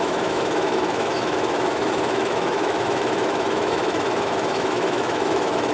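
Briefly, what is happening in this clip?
8mm film projector running steadily, its motor and film-transport mechanism giving an even mechanical whirr.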